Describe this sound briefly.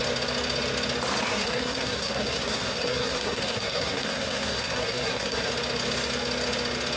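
Steady machine noise: a constant hum with a fast, even rattle underneath.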